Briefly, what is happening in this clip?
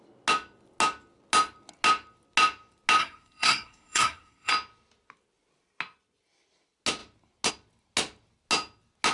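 Blacksmith's hand hammer striking red-hot 5160 steel on the anvil, each blow a sharp ringing clang. The first few blows drive the steel onto the hardy to cut a piece off.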